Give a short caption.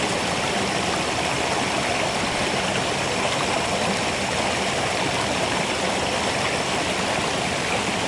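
Water of the Kotodaki waterfall and its stream rushing steadily and evenly, with no change in level.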